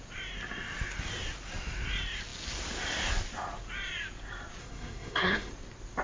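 A crow cawing, several harsh caws in a row. About five and a half seconds in comes a single sharp thump, louder than the caws.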